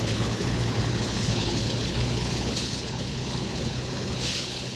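JCB 3DX backhoe loader's diesel engine running steadily as the machine drives on the gravel yard, with a few short bursts of hiss, the strongest about four and a half seconds in.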